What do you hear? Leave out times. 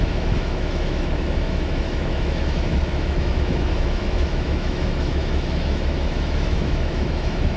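Diesel engines of a dump truck and an asphalt paver running steadily under wind buffeting the microphone, giving a loud, continuous low rumble.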